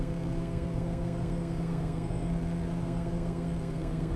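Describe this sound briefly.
DJI Phantom quadcopter's motors and propellers humming in flight, picked up by the camera on the drone itself.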